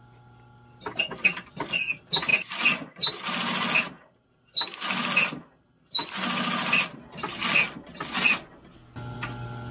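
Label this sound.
sewing machine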